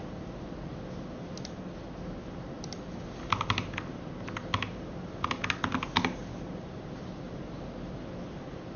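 Typing on a computer keyboard: a couple of lone taps, then quick runs of keystrokes from about three to six seconds in, and one last tap near the end, over a low steady background hum.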